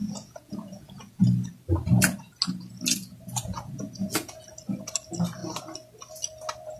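Close-miked chewing and lip smacks of a person eating rice by hand: a run of short, wet mouth clicks, several a second, with soft low thuds of chewing. A faint steady hum runs underneath.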